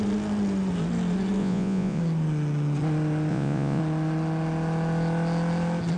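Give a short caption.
Onboard sound of a Formula F race car's engine.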